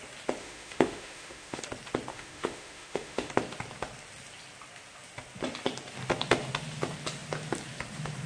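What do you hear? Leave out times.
Hands pressing and patting a ball of bread dough flat on a countertop: scattered light taps and soft slaps of palm and fingers.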